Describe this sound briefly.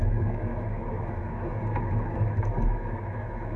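Ride-on live-steam scale train rolling along its track, a steady low rumble that swells and eases unevenly, with a few faint clicks.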